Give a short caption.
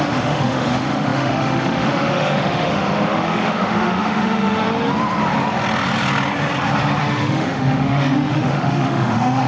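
Several banger racing cars' engines running and revving together, overlapping notes rising and falling as the cars race and jostle on a shale track, with tyres skidding.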